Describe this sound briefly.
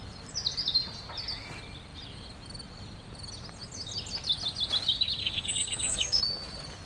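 Forest birdsong.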